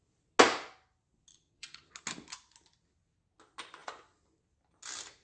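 Ratchet and socket working on a Chevy 305 small-block as the freshly sealed temperature sending unit is tightened: one sharp metal clack under a second in, then short runs of ratchet clicks.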